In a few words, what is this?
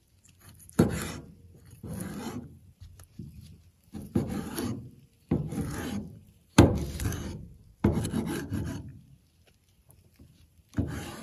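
scraping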